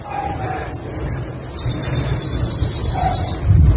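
A bird's high, rapid trill lasting about two seconds in the middle, over faint background; a low thump near the end.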